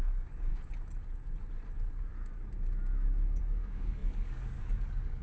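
Steady low rumble of a vehicle's engine and road noise heard from inside the cabin, with a steadier low engine note coming in about two-thirds of the way through.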